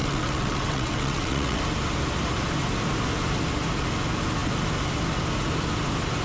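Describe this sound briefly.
Helicopter in flight: steady, loud rotor and engine noise.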